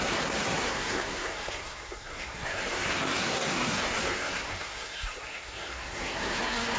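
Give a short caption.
Ocean waves breaking and washing in.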